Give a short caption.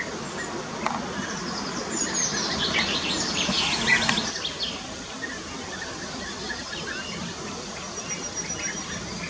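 European bee-eaters calling: short chirping calls at irregular intervals.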